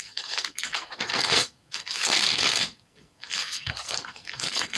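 Bible pages being turned and rustled, in several irregular bursts of papery noise, the loudest about two seconds in.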